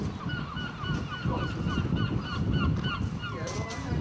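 A bird calling in a quick run of about ten short honking notes, roughly three a second, over a low rumble of wind on the microphone.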